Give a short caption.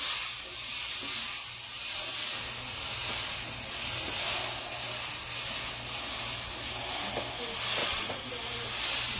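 Airbrush hissing as it sprays paint, the hiss swelling and easing as the trigger is worked.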